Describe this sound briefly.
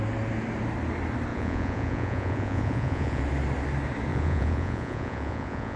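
Steady street traffic noise.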